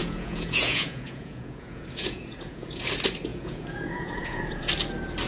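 A person slurping noodles off chopsticks in several short, noisy slurps.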